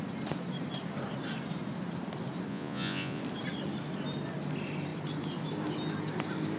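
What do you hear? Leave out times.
Outdoor park background: a steady hum of distant voices.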